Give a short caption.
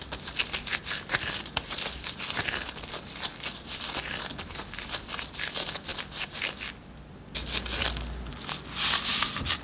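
Soft yeast dough being kneaded by gloved hands: a dense run of sticky pulling and crackling.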